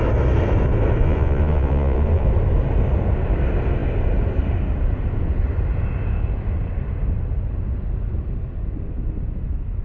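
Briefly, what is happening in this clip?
Airbus A321's twin CFM56 jet engines spooling up to takeoff thrust.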